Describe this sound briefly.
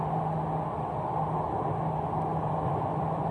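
Cabin noise of a Jakarta MRT train running along the track: a steady rush of wheels and running gear, with a low hum that drops out and comes back.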